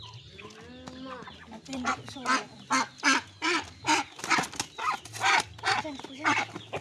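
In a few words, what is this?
poultry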